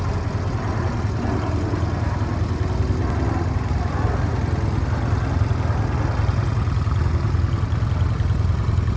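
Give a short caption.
A 1985 Honda Rebel CMX250C's small air-cooled parallel-twin engine idling steadily through its stock exhaust.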